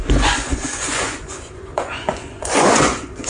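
A taped cardboard box being cut and opened: scattered clicks and scrapes of a cutter and cardboard, then a louder rip a little over two and a half seconds in as a flap is pulled free, and one last click near the end.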